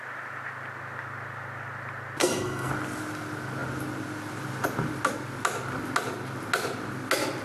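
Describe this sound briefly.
Hammer nailing a wooden floor joist into place.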